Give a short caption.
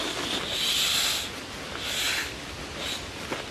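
Inflatable sleeping pad being rolled up to deflate: air hissing out of its valve.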